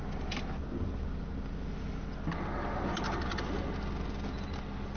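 Car engine idling, heard from inside the cabin as a steady low hum, with a few faint clicks.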